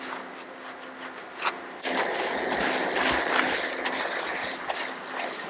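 Water starts running suddenly about one and a half seconds in and rushes steadily for a few seconds over a faint constant hum.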